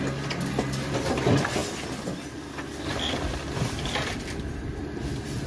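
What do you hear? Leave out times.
Compact tractor engine running steadily as its front loader pushes into a collapsed brick building.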